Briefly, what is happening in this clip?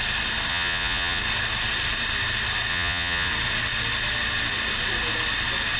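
Steady, even background hiss with a faint low hum, unchanging and with no distinct events.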